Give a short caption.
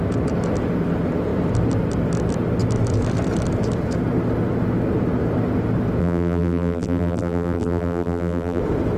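A car's engine running and its tyres on the road while driving, a steady hum and road noise throughout.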